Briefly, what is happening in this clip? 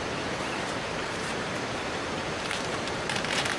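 A steady outdoor hiss with scattered short rustles and snaps.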